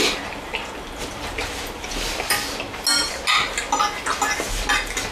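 Forks and spoons clicking and scraping against ceramic plates and bowls in scattered short strokes, the sharpest click about two and a half seconds in.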